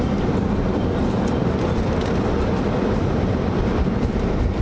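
Steady road and wind noise inside a moving car's cabin: an even low rumble with a hiss above it.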